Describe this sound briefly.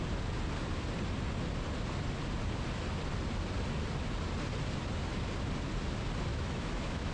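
Mountain river rapids: a steady rush of whitewater pouring over boulders.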